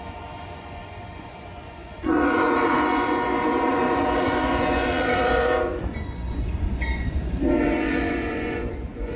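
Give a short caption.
Diesel freight locomotive air horns sounding four long chord blasts.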